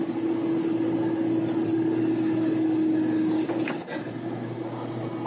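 Claw machine's motor running as the claw travels over the prizes: a steady whine that stops about three seconds in, with a few light clicks.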